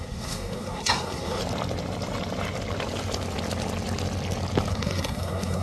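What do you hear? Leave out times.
Sliced vegetables tipped from a plastic bowl into a metal pot of meat and stirred with a metal spoon: scattered sharp clinks and knocks of spoon and bowl against the pot.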